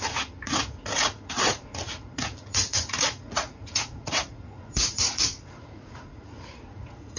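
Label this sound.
spoon and strainer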